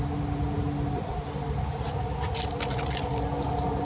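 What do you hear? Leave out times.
A steady low mechanical hum with a few held tones underneath.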